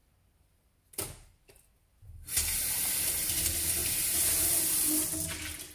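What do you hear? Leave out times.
Water running from a tap as a mug is rinsed.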